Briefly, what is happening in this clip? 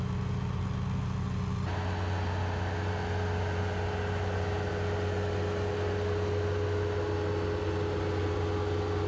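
Bobcat T190 compact track loader's diesel engine running steadily under load as it pulls a soil conditioner through infield dirt. It is a constant drone, and its tone changes abruptly a few times.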